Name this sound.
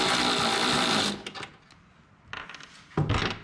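power tool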